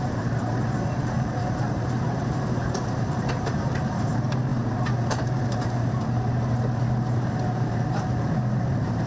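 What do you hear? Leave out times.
Steady low hum and drone of commercial kitchen exhaust hood fans running. A few light clicks of metal prep trays being handled.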